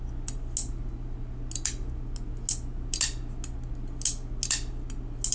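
Pro-Tech Malibu button-lock flipper knife being opened and closed repeatedly by hand, each action giving a sharp metallic click. There are about nine clicks, several of them in quick pairs.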